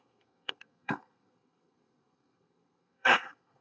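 A man's short throat noise about three seconds in, preceded by a few faint short clicks.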